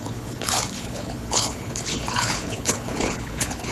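A person biting into and chewing a freshly baked sugar cookie: faint, scattered crunches.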